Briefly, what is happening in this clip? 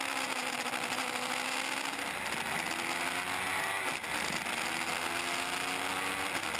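2015 Yamaha R3's 321 cc parallel-twin engine, fitted with a cheap aftermarket muffler, revving hard at racing speed. Its pitch climbs and drops again and again through gear changes and braking for corners, under a steady wind rush.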